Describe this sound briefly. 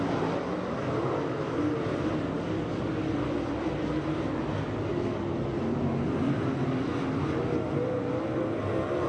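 A pack of dirt late model race cars' V8 engines running hard at racing speed, loud and continuous. Their pitch rises and falls as the cars accelerate down the straights and lift into the turns.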